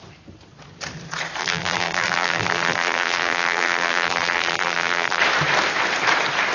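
Audience applauding to welcome a speaker, the clapping starting about half a second in, swelling, and fading near the end.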